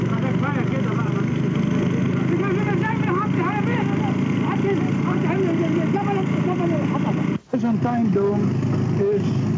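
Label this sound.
voices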